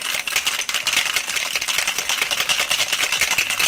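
Ice rattling rapidly and loudly inside a metal cocktail shaker being shaken hard to chill the drink.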